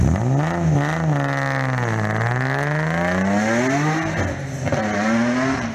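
Nissan 350Z's 3.5-litre V6 idling, then revving hard as the car pulls away, its pitch rising and falling several times before fading toward the end.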